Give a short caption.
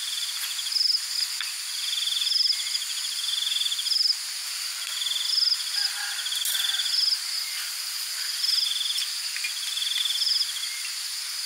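Insects chirping.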